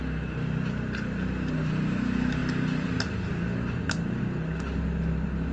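A steady low rumble, with a handful of sharp, scattered clicks from a plastic strap being handled and threaded by hand.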